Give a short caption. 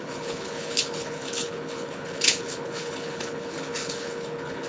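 Irregular clinks and knocks of kitchen utensils and dishes handled on a worktop.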